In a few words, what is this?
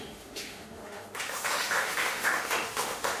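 applause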